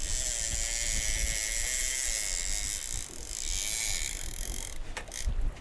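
Fishing reel's ratchet clicking in a fast, steady rasp, stopping suddenly about four and a half seconds in, over a low wind rumble.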